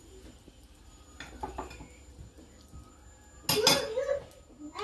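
Metal kitchen utensils and cookware clinking, a few light clicks followed by a louder clatter about three and a half seconds in.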